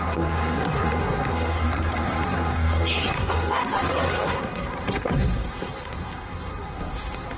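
Car engine idling with a steady low hum. A horn-like toot sounds for about a second midway, then comes a loud thump, after which the engine hum stops.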